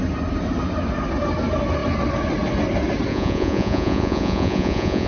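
Freight train passing close: its trailing diesel locomotives running by, then covered hopper cars rolling over the rails. The sound is a steady low rumble, slowly growing louder.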